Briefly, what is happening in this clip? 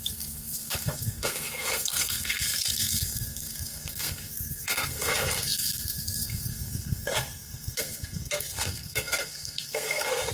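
Campfire embers hissing under a grill, with scattered sharp clicks and scrapes of a metal utensil against the frying pan and tray as fried mojarra fish are lifted out.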